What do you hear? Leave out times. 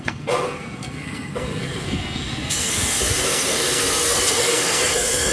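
Power cutter on steel rebar: a motor hum and a faint rising whine.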